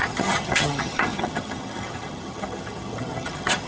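A few separate sharp clicks and knocks from a manual rail tile cutter being worked on porcelain tile. The two loudest come about three-quarters of a second and just over a second in, with a lighter one near the end.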